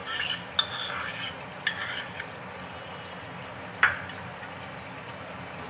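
Wooden spatula scraping yogurt out of a plastic tub and working it in a nonstick pan: a few short scrapes and clicks, then one sharp knock about three and a half seconds in. Under it the chicken korma masala sizzles faintly and steadily.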